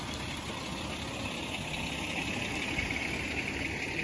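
Fire engine's diesel engine running steadily at idle close by: a continuous low rumble.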